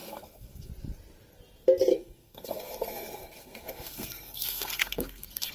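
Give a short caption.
Raw squid pieces being handled in water in a steel bowl: irregular wet squelching, sloshing and trickling.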